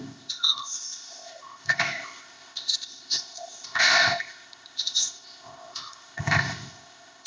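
Kitchen knife cutting through a raw potato, with chunks dropping into a plastic chopper bowl: several short knocks and clicks, the loudest about four seconds in.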